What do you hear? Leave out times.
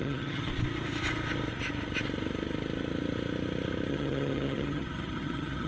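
Sport ATV engine running steadily under way, heard from the rider's own quad, with only slight rises and falls in speed.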